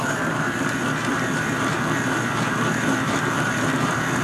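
K'nex electric motor running steadily, driving the plastic gears and chain that move the programming tape.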